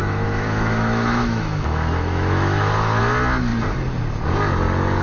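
Yamaha R15 V3's 155 cc single-cylinder engine accelerating hard, its pitch climbing steadily through the revs and dropping back with an upshift about one and a half seconds in and again about three and a half seconds in.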